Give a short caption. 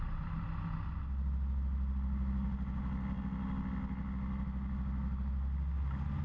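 SeaRey amphibious seaplane's pusher engine running steadily as the plane taxis on the water, with water rushing and splashing along the hull.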